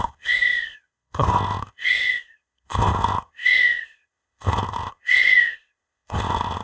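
Sleeping dog snoring hard through an open mouth: about five cycles in a steady rhythm, each a rasping snore followed by a high whistle that falls slightly in pitch, ending on one more rasp.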